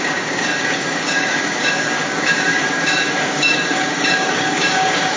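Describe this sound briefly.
Passenger train rolling along the track.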